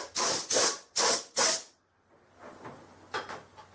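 Compressed-air blow gun fired in about five short hissing blasts, cleaning the deck of the cylinder head before it goes on the engine, followed by a few light knocks.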